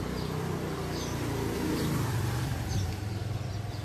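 Motorcycle engine running as it rides past close by, loudest about two seconds in.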